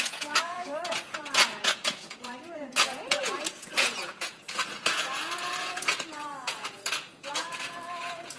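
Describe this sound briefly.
Plastic roller-skate wheels clicking and rattling irregularly over rough pavement as a child is led along on skates, with voices talking between the clicks.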